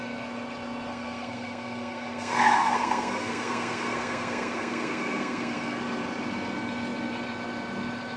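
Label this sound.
lathe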